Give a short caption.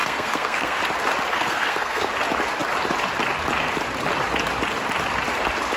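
Concert hall audience applauding.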